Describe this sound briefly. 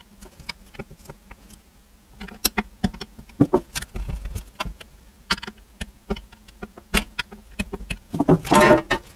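Metal tools and parts of a Kawasaki KM90's small engine clicking and knocking as it is taken apart by hand.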